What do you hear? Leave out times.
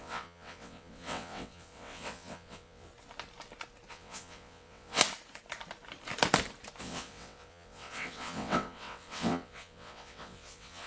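Clear plastic wrapping crinkling and rustling as wrapped food pouches and cans are handled in a plastic crate, with irregular sharp clicks and taps.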